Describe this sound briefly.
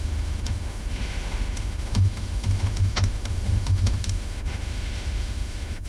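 Typing on a computer keyboard: a couple of single clicks.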